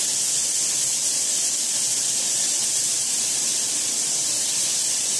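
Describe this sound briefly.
Bite-sized, cornstarch-coated chicken pieces searing in a shallow layer of hot oil in a pan, a steady high sizzle: the sign that the oil is hot enough.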